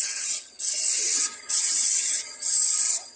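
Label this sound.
paint sprayer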